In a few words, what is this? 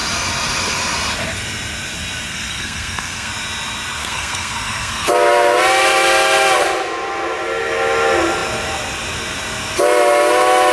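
steam locomotive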